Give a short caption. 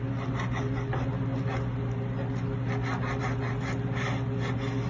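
Chef's knife slicing raw beef thinly on a plastic cutting board: faint, scattered soft scrapes and taps.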